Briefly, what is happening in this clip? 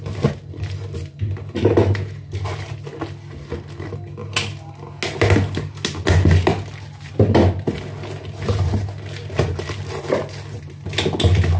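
Cardboard parcel being unwrapped by hand: packing tape peeled and torn off, cardboard flaps and wrapping crinkling and rustling in irregular bursts, with a low steady hum underneath.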